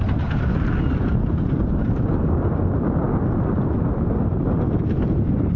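RH&DR No.8 Hurricane, a 15-inch gauge 4-6-2 steam locomotive, running past under steam, heard as a loud, steady low rumble with no distinct exhaust beat.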